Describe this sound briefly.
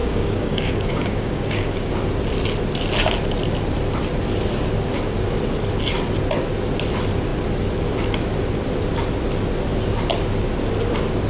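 Metal spoon scooping and pressing minced-meat stuffing into green bell peppers over a stainless steel bowl: quiet squishing and scraping, with a few sharp clinks of the spoon against the bowl.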